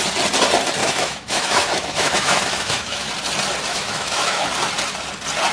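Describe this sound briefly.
Aluminium foil crinkling and crackling continuously as it is folded and crimped by hand into a tight double-wrapped parcel.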